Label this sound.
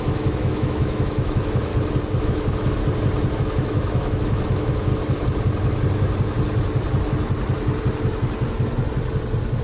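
truck engine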